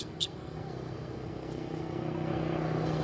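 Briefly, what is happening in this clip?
A motor vehicle driving past.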